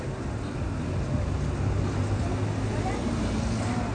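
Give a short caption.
Street traffic noise: a steady low hum of car engines on the road, with people talking indistinctly in the background.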